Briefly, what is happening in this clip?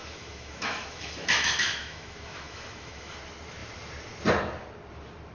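A few short knocks and bumps.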